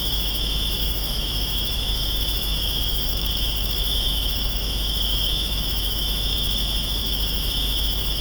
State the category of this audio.
Soundscapes > Nature